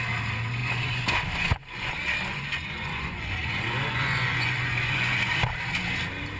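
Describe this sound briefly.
Demolition derby car's engine heard from inside the car, revving up and falling back over and over as it drives and rams, with several sudden bangs of collisions mixed in.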